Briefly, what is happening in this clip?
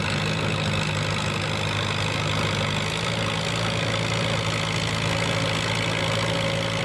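Allis-Chalmers WD-45 farm tractor engine running steadily under heavy load as it drags a weight-transfer sled at a slow, even pull. The sound is a continuous engine drone at a constant level.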